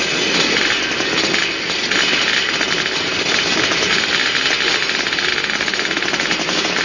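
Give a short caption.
A full line of two-stroke motocross bikes running and revving together at the starting gate, a dense, rattly din of many engines blipping their throttles.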